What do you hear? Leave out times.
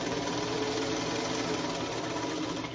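Small black vintage-style electric sewing machine stitching a seam through quilt fabric strips.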